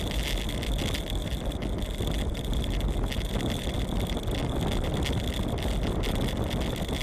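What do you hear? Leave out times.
Wind rushing over the microphone of a camera on a bicycle ridden at speed, with a steady low rumble from the road and a constant high whine underneath.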